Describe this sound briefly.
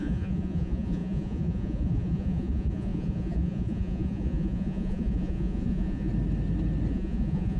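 Steady low rumble of an Airbus A321's CFM56 turbofan engines and rushing air, heard inside the cabin from a window seat behind the wing.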